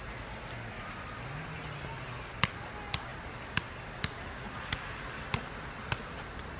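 A football being struck over and over, a sharp thud about every half second, in a run of about seven touches starting a little over two seconds in.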